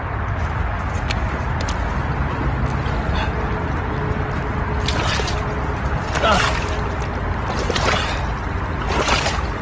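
Feet squelching and sucking in deep, wet mud as a person wades in and sinks to the knees, with a few louder squelches in the second half.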